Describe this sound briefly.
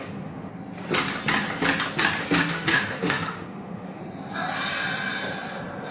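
Lego WeDo 2.0 gorilla robot driven by its motor.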